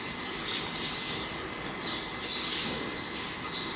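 A bird chirping repeatedly, short high chirps every half second to a second, over steady background noise.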